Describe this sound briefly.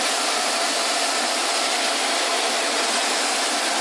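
Steady, loud machinery noise of a hot-forging press line, an even rushing din with a few faint knocks.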